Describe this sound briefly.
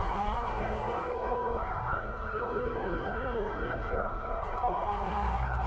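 Fire truck sirens wailing, several at once, in overlapping rising and falling sweeps with a fast warbling yelp among them, heard from inside a fire engine's cab.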